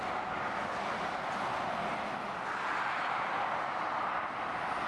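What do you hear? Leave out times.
Steady motorway traffic passing.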